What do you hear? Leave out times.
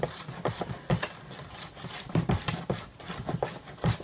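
A spoon stirring glue with baking soda in a plastic tub, scraping and knocking irregularly against the sides and bottom.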